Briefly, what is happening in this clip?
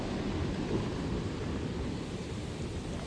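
Wind buffeting the microphone in a steady low rumble.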